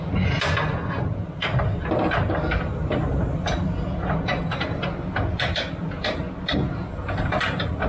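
Irregular metallic clicks and knocks of a socket on a cordless tool being jammed around a fuel-tank mounting nut, trying to seat on it. The loudest knocks come about half a second in.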